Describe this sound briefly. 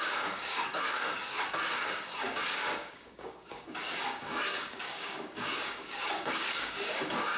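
An antique wooden No. 4 skew hollow moulding plane shaving wood as it cuts a small round-over along the long-grain edge of a drawer front. It works in a steady run of short repeated strokes with brief pauses between them.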